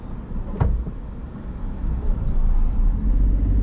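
Car cabin road noise: a low engine and tyre rumble while driving slowly, with one sharp knock about a second in. The rumble grows louder near the end.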